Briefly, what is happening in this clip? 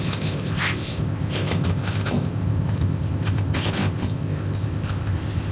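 Cardboard shipping box being cut open with a utility knife: irregular scraping and rasping of the blade through packing tape and cardboard, with the box being handled. A steady low hum runs underneath.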